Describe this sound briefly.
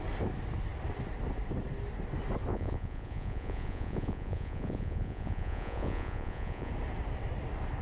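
Wind rushing and buffeting over the microphone of a camera on a fixed-gear bicycle ridden through city streets, with tyre-on-asphalt road noise, passing motor traffic and occasional knocks.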